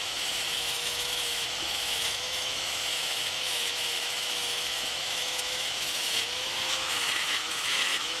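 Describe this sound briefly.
A small high-speed power tool runs steadily, its motor pitch dipping slightly now and then as it bears down. It grinds away the corner of a clear plastic motorcycle windshield with a gritty hiss.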